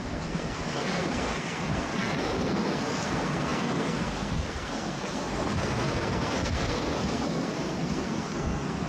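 Small surf washing onto a sandy beach, with wind buffeting the microphone.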